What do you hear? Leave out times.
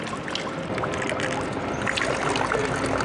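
Water running from a public drinking fountain's brass spout and splashing onto stone paving, in a steady rush with many small crackles.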